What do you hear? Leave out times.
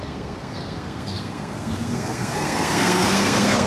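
City street traffic: a steady wash of car noise.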